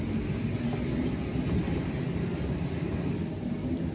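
Truck engine running with road noise while driving, heard from inside the cab: a steady low rumble.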